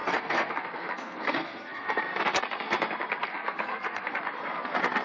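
Fireworks display: rapid, irregular bangs of aerial shells over a continuous crackling din, with one especially sharp bang about halfway through.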